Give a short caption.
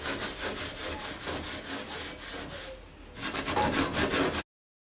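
A sponge scrubbing baking soda over a greasy stainless-steel stovetop in quick, rhythmic back-and-forth strokes.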